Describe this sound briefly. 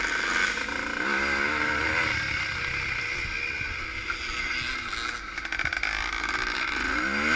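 ČZ two-stroke motocross motorcycle engine heard from on board under racing load, its pitch repeatedly rising and falling as the rider revs and shifts.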